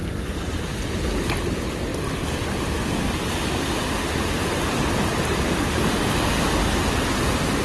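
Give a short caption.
Small ocean surf breaking and washing up over a flat sandy beach.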